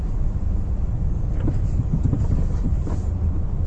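Inside the cab of a tractor truck on the move: the steady low rumble of the diesel engine with tyre hiss from the wet road. A few short, faint ticks come partway through.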